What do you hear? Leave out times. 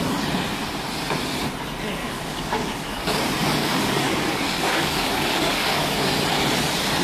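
Steady hiss of a self-serve car wash's high-pressure wand spraying soapy water onto a car's hood and front bumper.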